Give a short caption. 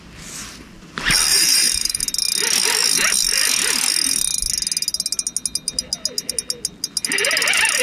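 A chorus of frogs calling at the lakeshore.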